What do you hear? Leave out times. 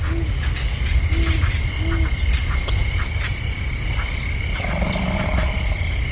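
Night ambience of repeated frog-like croaking calls over a steady high-pitched chorus and a constant deep low rumble.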